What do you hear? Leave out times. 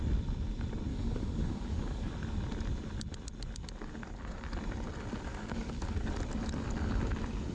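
Mountain bike ridden fast down a dirt singletrack.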